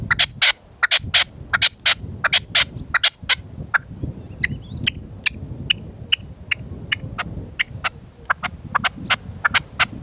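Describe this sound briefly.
Red-legged partridges calling.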